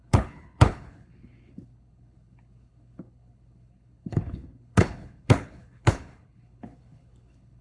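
A hand slapping a waffle on a plate: three sharp slaps about half a second apart, then after a pause four more at the same pace, with a few light knocks in between.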